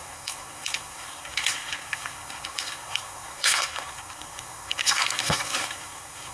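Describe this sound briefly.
Dry sticks snapping and clacking as they are laid into a stone fire ring.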